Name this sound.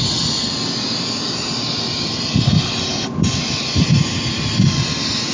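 spray paint can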